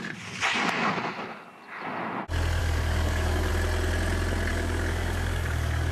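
A single rifle shot about a quarter of half a second in, echoing for about two seconds. Then, after a sudden cut, a vehicle engine running steadily with a deep, even hum.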